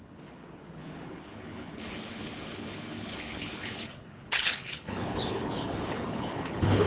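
Water running from a tap or shower, starting about one and a half seconds in and stopping sharply about two seconds later. A brief loud noise follows about a second after it stops.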